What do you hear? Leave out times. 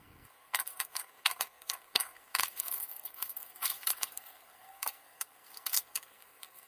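Wire stripping and crimping at a workbench.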